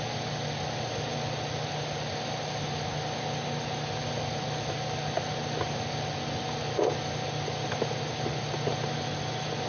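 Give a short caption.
Steady whirring hum of a running electric fan.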